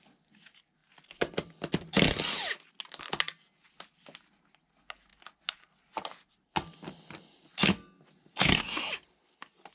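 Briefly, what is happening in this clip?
Wheel-removal tool work on an ATV's wheel nuts.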